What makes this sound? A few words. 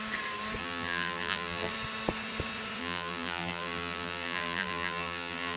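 rotary tool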